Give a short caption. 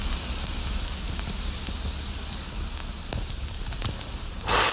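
A person taking two heavy breaths.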